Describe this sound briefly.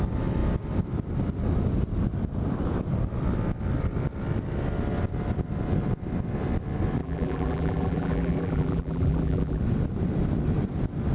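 Wind rushing over the microphone at highway speed, over the steady drone of a Kawasaki Ninja 300's parallel-twin engine.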